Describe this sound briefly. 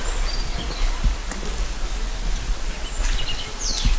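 Outdoor ambience with a few bird calls.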